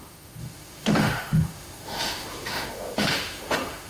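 Hard objects handled on a table: several short knocks and clatters, the loudest about a second in and again just past three seconds.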